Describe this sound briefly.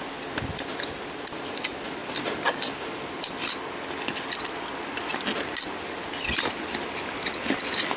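Irregular small clicks and taps from handling a wireless microphone's circuit board and plastic housing on a workbench, over a steady faint hiss.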